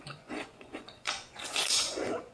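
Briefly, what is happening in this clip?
A person chewing and biting crunchy food, raw vegetables among it, close to the microphone: quick chewing strokes throughout.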